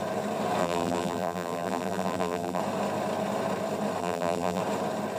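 Asko front-loading washing machine running a test program after its drain pump was replaced, a steady even mechanical hum.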